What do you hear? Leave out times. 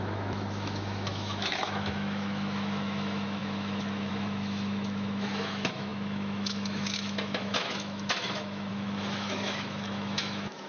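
Electric oven running with a steady low hum from its motor and fan, with scattered small clicks and ticks over it.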